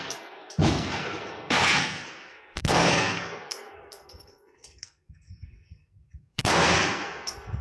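Glock 17 Gen 4 9 mm pistol fired five times with 124-grain full-metal-jacket rounds: four shots about a second apart, a pause of nearly four seconds, then a fifth. Each shot is followed by a long fading ring.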